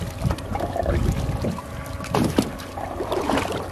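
Choppy seawater lapping and sloshing against the side of a boat, with an uneven low rumble that swells about a second in and a faint steady hum underneath.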